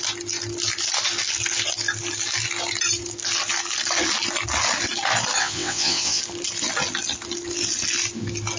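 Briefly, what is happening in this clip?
Plastic biscuit wrappers crinkling as chocolate cream biscuits are emptied by hand into a stainless steel bowl.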